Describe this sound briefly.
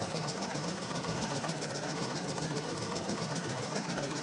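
MAC-200 thin-cutting frame saw running steadily, its gang of reciprocating blades sawing wood blocks into thin boards, with a fast, even rhythm from the blade strokes.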